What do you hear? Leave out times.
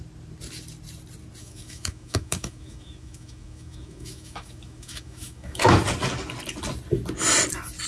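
Pokémon trading cards and booster-pack wrappers being handled.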